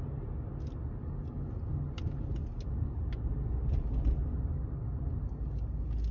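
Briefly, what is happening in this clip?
Steady low rumble of engine and tyre noise inside a moving car's cabin, with a few faint clicks.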